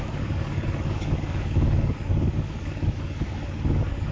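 Wind rushing and buffeting the microphone, over steady engine and road noise from an open-sided vehicle driving on a wet road.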